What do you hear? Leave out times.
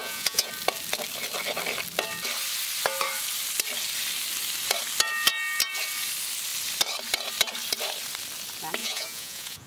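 Minced spice paste sizzling as it fries in a large aluminium wok, with a metal spatula scraping and clicking against the pan as it is stirred.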